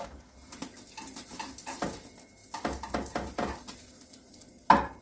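Metal spatula scraping and tapping in a frying pan as a fried egg is lifted out, with one sharper clack a little after four and a half seconds in.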